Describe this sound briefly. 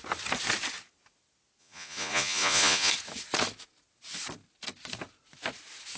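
A small handmade miniature phone box being handled and opened: scattered taps, soft thunks and clicks as the lid comes off and the box parts are put down, with rustling of the box material while the insert and tiny phone are taken out.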